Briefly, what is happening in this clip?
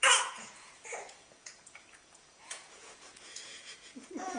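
A young baby makes short breathy vocal sounds and babbles while being spoon-fed.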